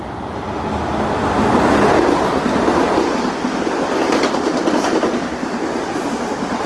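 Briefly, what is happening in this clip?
Electric multiple-unit commuter trains on the rails.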